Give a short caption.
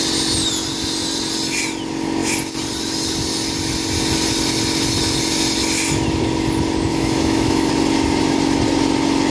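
Dental high-speed handpiece (drill) running on the front teeth with a high whine and hiss over a steady hum.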